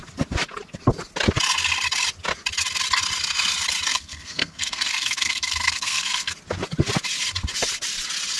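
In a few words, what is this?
rubbing on wood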